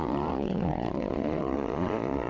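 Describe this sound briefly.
Dirt bike engine heard close up from the bike itself, revving up and dropping back over and over as the rider works the throttle and gears around the track.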